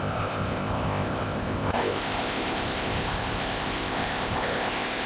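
Steady hiss of heavy rain falling on a city street, which turns brighter and louder about one and a half seconds in.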